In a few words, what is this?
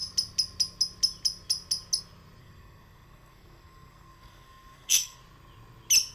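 lovebird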